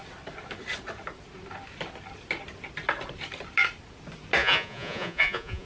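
Hard plastic clicks and knocks from a Shark upright vacuum cleaner as its accessory tools are handled and clipped into the tool holders on its body: a string of short, sharp clicks, the loudest a little before the middle and two more near the end.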